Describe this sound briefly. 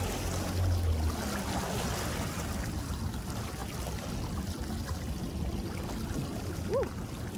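Small waves and boat wakes lapping and washing at the water's edge, with the low drone of passing boat engines.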